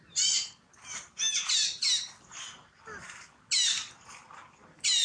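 A series of short, high-pitched animal calls, several falling in pitch, coming every half second to a second with short gaps between.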